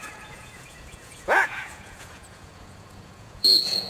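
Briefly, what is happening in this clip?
Dog-training whistle blown in commands to a working Boykin spaniel.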